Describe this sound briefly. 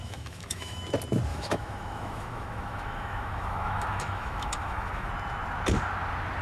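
Range Rover's driver door.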